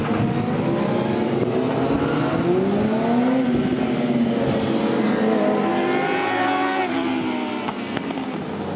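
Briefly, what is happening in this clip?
Several sport motorcycles racing close together, their engines revving up and down as they brake for corners and accelerate out of them. The overlapping engine notes rise and fall many times.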